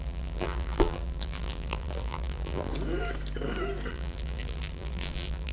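Close-miked eating: biting into a burger and chewing fried chicken and fries, with many small wet clicks and crunches.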